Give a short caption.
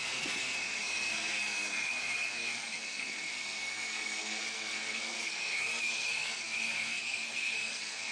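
Multicopter's electric motors and propellers running in flight, heard close up from the phone riding on the craft: a loud, steady high whine over a rushing hiss.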